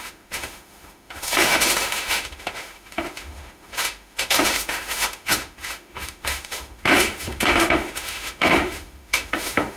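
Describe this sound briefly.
Baking paper rustling and crinkling on a metal baking tray as a sheet of pizza dough is laid on it and pressed out by hand, in irregular bursts with a few sharper crackles.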